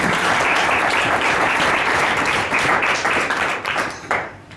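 Audience applauding, the clapping fading away about four seconds in.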